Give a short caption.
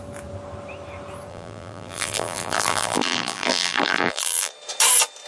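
Pencil scratching across a plywood panel in quick repeated strokes as layout lines are marked.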